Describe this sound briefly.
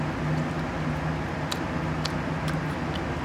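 A steady low hum over a background rumble, with a few faint short clicks.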